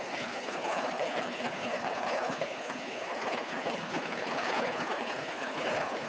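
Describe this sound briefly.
Semi-automatic chain-fed rotary die-cutter with a vibrating waste-stripper, cutting corrugated carton board: a loud, steady mechanical clatter with a faint regular pulse.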